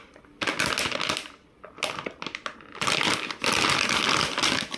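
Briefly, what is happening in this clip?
Thin plastic carry bag of a Costco rotisserie chicken crinkling and rustling as hands open it and pull the chicken out. It comes in irregular bursts with short pauses between them.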